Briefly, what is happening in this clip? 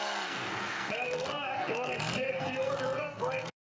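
Big-inch pulling-truck engines at full throttle during truck-pull runs.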